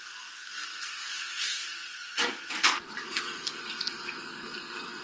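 Thawed jjolmyeon noodles being pulled apart by hand over a glass bowl, with small wet drips and clicks. Two sharp knocks halfway through are the loudest sounds.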